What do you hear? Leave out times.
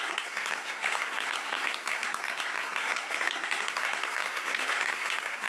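Crowd applauding.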